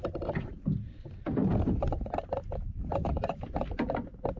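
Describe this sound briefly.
Water slapping and knocking against the hull of a small outrigger boat, a quick, irregular run of short slaps over a low rumble of wind and sea.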